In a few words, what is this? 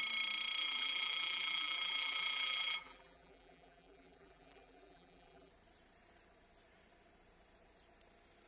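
level crossing bell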